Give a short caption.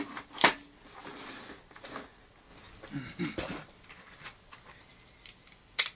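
Scattered light clicks and taps of hands handling the opened plastic-cased scale.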